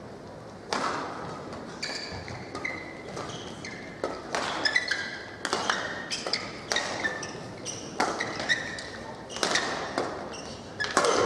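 Many short squeaks and knocks in quick, irregular succession, typical of shoes and mops on a badminton court mat, echoing in a large hall.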